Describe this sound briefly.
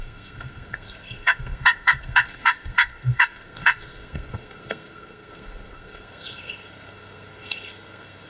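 Turkey calling.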